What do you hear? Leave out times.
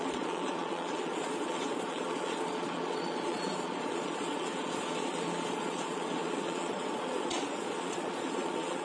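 Semolina and water being stirred with a silicone spatula in a pan on an induction cooktop, over a steady even hiss.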